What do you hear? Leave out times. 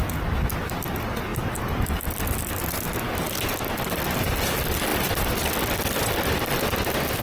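Wind buffeting the microphone as a low rumble, with small crackles and rustling from birch bark and dry twigs being handled and lit.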